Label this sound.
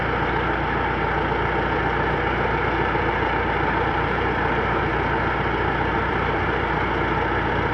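boat engine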